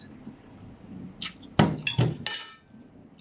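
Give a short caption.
A metal fork clinks and scrapes against a plate as the last food is scooped up, with a string of short sharp clicks.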